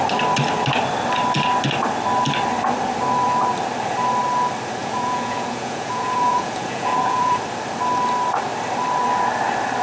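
Telehandler's reversing alarm beeping steadily, about one beep a second, as the machine backs up. A scatter of sharp clicks and knocks comes in the first few seconds, with one more near the end.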